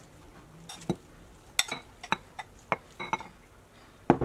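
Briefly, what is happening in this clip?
Metal spoon stirring and scooping chopped salsa in a ceramic bowl, with irregular clinks of the spoon against the bowl.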